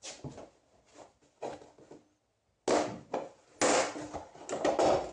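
Black plastic top cover of an air compressor being pried off, with a series of sharp plastic snaps and cracks as the clip tabs around its edge pop loose. The snaps are faint and sparse at first and louder and closer together in the second half, as the cover comes free.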